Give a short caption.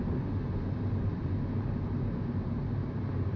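Steady drone of a tow plane's engine heard from inside a glider cockpit on aerotow, over a constant rush of air around the canopy.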